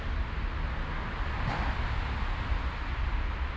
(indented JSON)
{
  "title": "cologne, im sionstal, nearbye bridge",
  "date": "2009-06-25 13:30:00",
  "description": "soundmap nrw: social ambiences/ listen to the people in & outdoor topographic field recordings",
  "latitude": "50.93",
  "longitude": "6.96",
  "altitude": "52",
  "timezone": "Europe/Berlin"
}